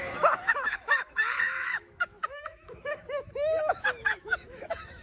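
Hearty laughter in quick, repeated bursts, each note rising and falling in pitch.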